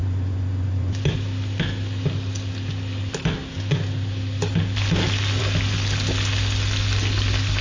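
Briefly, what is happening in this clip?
Vegetables and noodles sizzling in a non-stick wok as they are stir-fried with a wooden spatula, with scraping and sharp knocks of the spatula against the pan. A steady low hum runs underneath.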